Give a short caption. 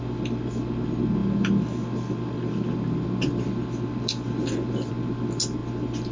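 Balut eggshells being cracked and peeled by hand: faint scattered clicks and crackles over a steady low room hum.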